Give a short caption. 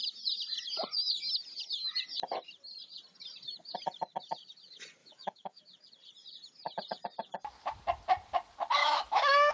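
A brood of chicks peeping rapidly and continuously while a hen clucks softly.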